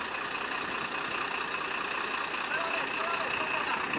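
A vehicle running, heard from inside its cab as a steady, even rumble and noise.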